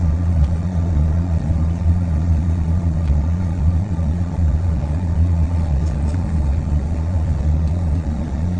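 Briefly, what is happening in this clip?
Steady rumble and low hum of a jet airliner's engines and wheels heard from inside the cabin while the plane taxis, with no rise in power.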